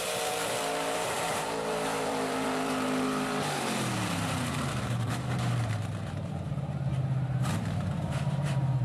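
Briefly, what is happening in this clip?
Mud truck (a lifted GMC pickup on tractor tires) with its engine revving hard as it drives through the mud pit.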